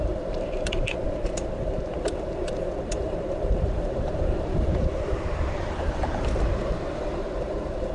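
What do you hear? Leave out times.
Wind buffeting the microphone of a camera on a moving bicycle, in uneven low gusts over a steady hum.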